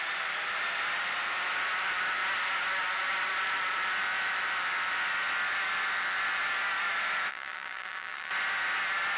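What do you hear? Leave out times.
Cheerson CX-20 quadcopter's four electric motors and propellers running, heard close up from the drone's own onboard camera, a steady whine.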